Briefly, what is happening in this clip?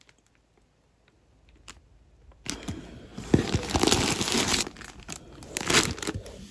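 Packaging crinkling and rustling as it is handled, with sharp crackles.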